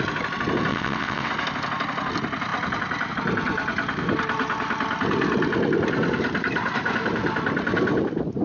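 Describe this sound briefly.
Kubota RT140 two-wheel walking tractor's single-cylinder diesel engine running steadily under load as it hauls a laden straw trailer, with gusty wind noise on the microphone.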